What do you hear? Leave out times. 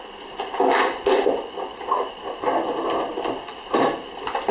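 Knife slicing and scraping through packing tape on a cardboard box, with irregular rustling and handling knocks of the box.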